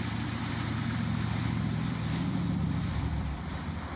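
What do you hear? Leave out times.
Riddle Marine RMX 18 jet boat running toward shore, its engine humming steadily over the rush of its wash.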